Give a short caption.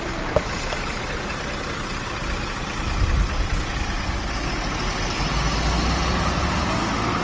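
MAN NL202 city bus with its D08 diesel engine running.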